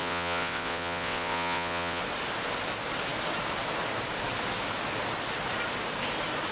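Steady rain falling, an even hiss of water on the ground and surrounding surfaces.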